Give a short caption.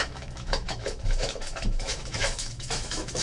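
A trading-card box being slit open with a box cutter and handled, with sharp clicks and taps.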